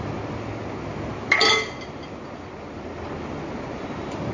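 A metal ladle clinks once against a glass bowl and rings briefly. Near the end come several short crisp cracks as puri shells are broken open by hand, over a steady low background hum.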